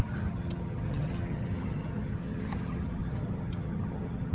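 Steady low outdoor rumble with a constant low hum underneath and a few faint ticks.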